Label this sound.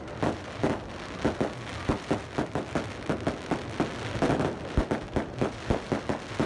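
fireworks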